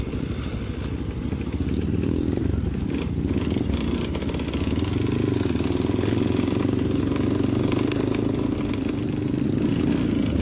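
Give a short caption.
Dirt bike engines running as the bikes ride along a grassy trail.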